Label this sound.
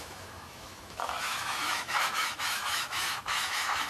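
writing on wall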